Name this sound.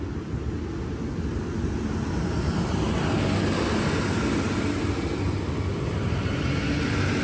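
train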